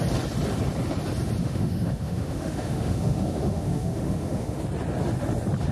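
Wind buffeting the microphone as a snowboarder rides fast down a groomed run: a loud, steady, low rushing with no distinct events.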